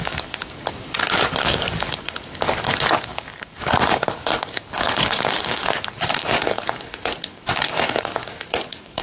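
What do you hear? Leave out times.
Hands squeezing and breaking apart a dry, crusty crumbly material, giving clusters of crackling crunches and crumbling.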